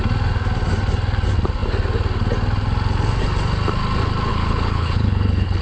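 Motorcycle engine running steadily, a dense low rumble that does not let up.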